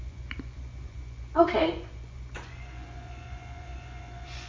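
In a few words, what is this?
bed motor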